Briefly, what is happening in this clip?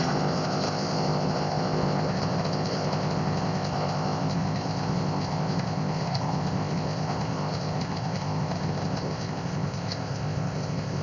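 Motorcycle engine running steadily while riding, with wind noise. Its pitch shifts slightly a couple of times.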